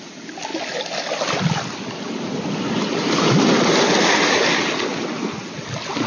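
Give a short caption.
Small ocean waves breaking on a sandy shore and washing back.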